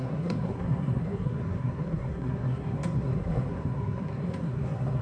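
Steady low mechanical hum. Over it come a few sharp clinks of a metal ladle and wooden spoon against the pot as chicken and vegetables are stirred: two close together at the start and one about two and a half seconds in.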